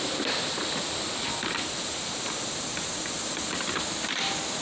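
Steady high-pitched drone of cicadas in summer woodland, with scattered clacks and knocks of camp gear being handled, the loudest a little after four seconds in.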